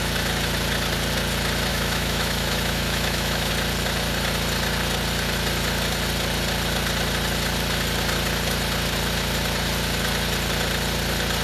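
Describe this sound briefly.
DeWalt gas pressure washer's Honda engine running steadily, driving a hydro jetter that is clearing a kitchen drain of buildup.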